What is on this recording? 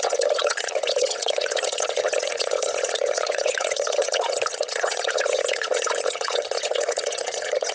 Soundscapes > Nature
Deep Base Marble Stream Small
water, trickle, river, waterstream, stream, drops